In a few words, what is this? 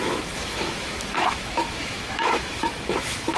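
stirring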